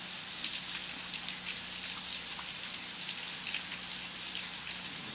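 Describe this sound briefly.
Steady rain falling during a thunderstorm, a dense even hiss made of countless fine drop ticks. A faint steady low hum runs underneath.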